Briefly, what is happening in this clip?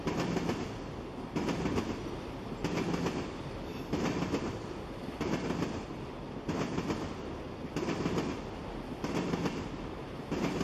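Norfolk Southern freight train of loaded tank cars rolling past.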